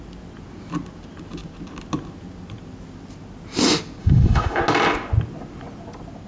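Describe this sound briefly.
Small screwdriver work and handling of a Palm M515 PDA's back casing on a wooden tabletop.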